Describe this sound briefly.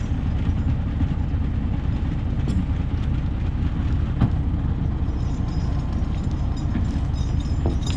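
A tractor's diesel engine runs steadily while working a rear-mounted forestry cable winch.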